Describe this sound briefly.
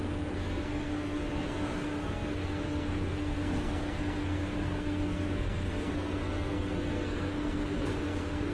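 Diesel generator set on a standing ex-JR 203-series commuter car, running steadily: a constant drone with a strong low hum tone.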